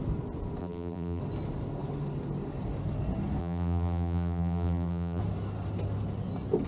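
Twin outboard motors of a center-console towboat running at low speed in gear, a little louder from about three and a half seconds in as the boat pulls away. A short knock near the end.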